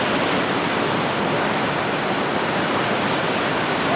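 Sea waves breaking and washing over a flat rocky shore: a steady, even rush of surf.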